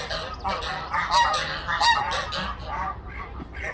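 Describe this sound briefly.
Greylag geese honking.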